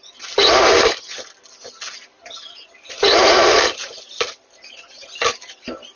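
Sewing machine stitching in two short bursts, each about half a second, a few seconds apart, with faint clicks between them.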